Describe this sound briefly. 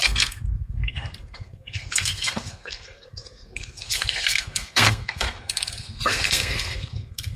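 Small metal clinks and rustling as screws and a Phillips screwdriver are handled.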